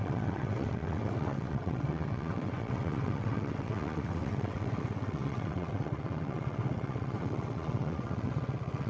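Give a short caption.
Vehicle engine running steadily under way, heard from on board with road and wind noise.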